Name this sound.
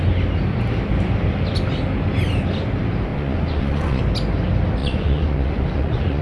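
bird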